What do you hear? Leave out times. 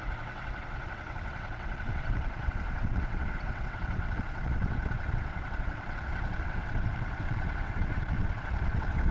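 Diesel tractor engines working under load as a John Deere 5210 tows a New Holland 7500, stuck in mud with a disc harrow attached.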